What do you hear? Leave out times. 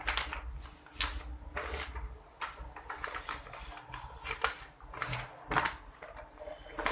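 Sheets of paper rustling and crinkling in irregular bursts as they are folded by hand and pressed into a plastic box.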